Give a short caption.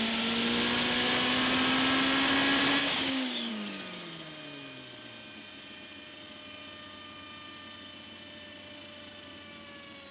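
Turbocharged Mitsubishi EVO9 4G63 four-cylinder drag engine making a pull on the dyno.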